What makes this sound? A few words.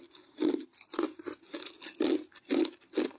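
ice chewing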